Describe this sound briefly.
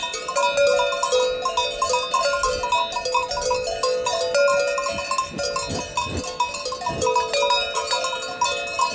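Many cowbells worn by cows clanking and ringing together at several different pitches, overlapping without pause.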